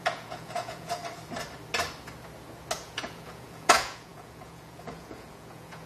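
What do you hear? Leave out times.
Sheet-metal cover of a fluorescent light fixture being fitted back over the ballast channel: a string of irregular clicks, knocks and rattles as it is pressed into place.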